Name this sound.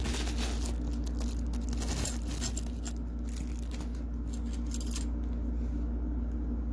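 plastic packaging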